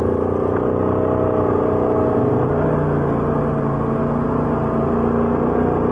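ATV engine running steadily while riding along a trail, its drone holding an almost even pitch.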